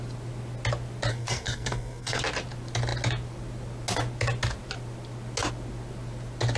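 Computer keyboard being typed on: single keystrokes and short irregular runs of taps with pauses between them, over a steady low hum.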